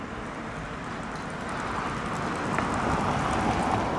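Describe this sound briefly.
Road traffic passing: several vehicles go by in swells that rise and fade.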